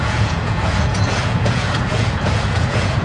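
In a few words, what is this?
grill scrubbing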